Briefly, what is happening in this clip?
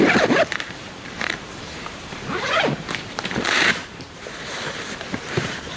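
A rucksack's zipper being pulled open in several quick strokes, with fabric rustling as a packed item is pulled out of the bag.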